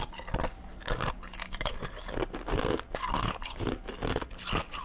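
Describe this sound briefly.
Clear ice cubes being bitten and chewed close to a clip-on microphone: a dense, irregular run of crunches and cracks that goes on without a break.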